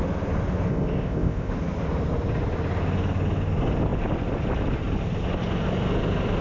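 Golf cart driving along a paved road: a steady running hum with road noise and wind on the microphone.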